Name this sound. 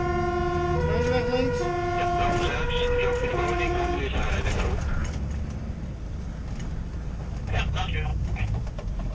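fire engine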